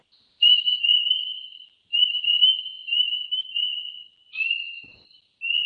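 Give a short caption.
Chorus of spring peepers.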